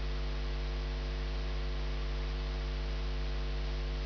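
Steady electrical mains hum, a low buzz with a row of higher overtones, over a faint even hiss.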